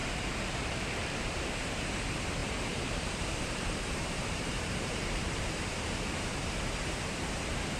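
Water released from a dam outlet gushing white down a concrete spillway channel: a loud, steady rush with no breaks.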